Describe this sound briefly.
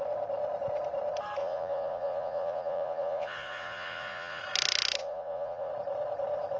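Huina remote-control excavator's electric motors whining steadily as the cab swings and the boom and bucket move. The pitch and loudness shift in steps as each function starts and stops.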